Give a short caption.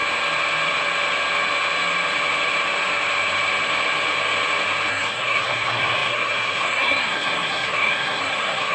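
Geared-head bench drill press running steadily, its motor and gearbox giving a constant whine of several steady tones, while it drills bolts for safety-wire tethering.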